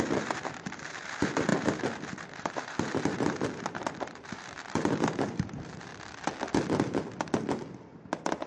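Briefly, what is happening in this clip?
Aerial fireworks display: many shell bursts in rapid succession over a continuous dense crackling, starting suddenly and going on without a break.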